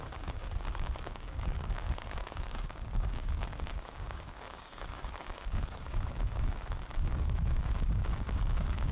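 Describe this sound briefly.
Rain falling around the microphone as a steady hiss, with a few distant shouts from the field.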